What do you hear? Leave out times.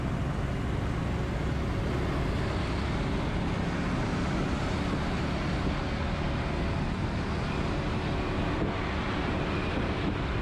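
Steady city street traffic noise, a continuous low rumble of passing motor vehicles.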